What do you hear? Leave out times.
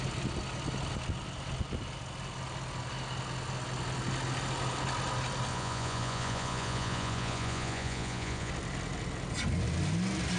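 Jeep Grand Cherokee engine idling steadily.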